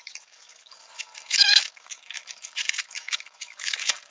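Knife blade cutting open a cardboard box and its packing tape: a run of short, hissy slicing and tearing strokes, denser in the second half.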